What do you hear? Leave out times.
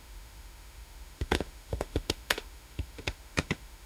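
Typing on a computer keyboard: irregular key clicks, some single and some in quick runs of several keystrokes, with short pauses between.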